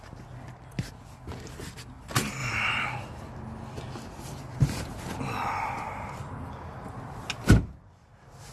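A few sharp knocks and thumps with rustling between them, the loudest thump coming near the end, over a steady low hum.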